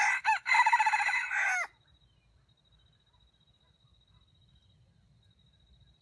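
A red junglefowl rooster crows once, about two seconds long. The crow catches and breaks twice near its start, in a stuttering way, and then runs on to a falling final note.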